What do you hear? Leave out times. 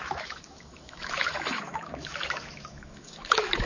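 Kayak paddle strokes.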